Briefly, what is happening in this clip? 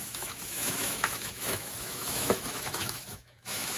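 Handling noise: a steady crinkly rustle with many small clicks and taps, as shopping items, probably wrapped drinking glasses, are moved about and unpacked.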